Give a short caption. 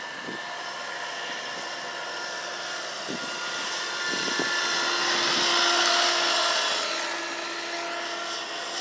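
Radio-controlled scale model helicopter flying: a steady whine from its motor and rotors, shifting in pitch as it manoeuvres.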